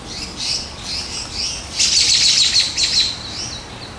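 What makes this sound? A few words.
birdsong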